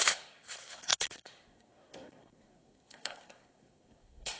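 A few short rustles and scrapes of wiring being handled and straightened, with one sharp click about a second in.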